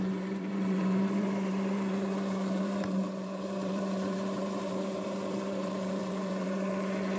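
Small tap-driven water turbine generator spinning at full speed under a high-pressure water jet: a loud, steady hum with overtones over the rush and splash of the water.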